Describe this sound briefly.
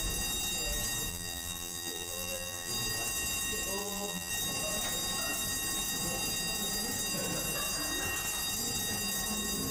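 Division bells ringing steadily, summoning councillors to vote in a division, under low chatter and movement of people in the chamber.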